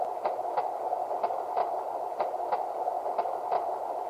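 Recorded heartbeat played through the small speaker of a Zazu Dex sleep-aid plush's sound box: a double beat about once a second over a steady background noise.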